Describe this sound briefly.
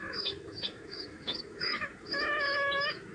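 White-breasted waterhen calling.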